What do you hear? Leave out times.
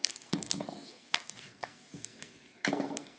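Adhesive tape being peeled off its roll, torn and pressed around the body of a plastic airsoft pistol, giving irregular crinkling, crackling and ripping sounds.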